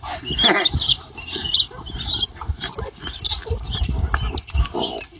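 Rats giving short, high-pitched squeaks over and over as dogs catch them.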